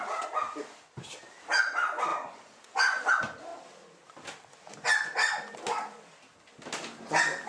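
An animal's short, sharp, high-pitched calls, coming every second or two, several of them in quick pairs.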